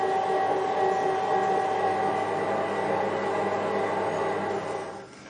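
Electric meat grinder running steadily under load, its motor humming as it grinds whole insects into a paste. The sound fades out about five seconds in.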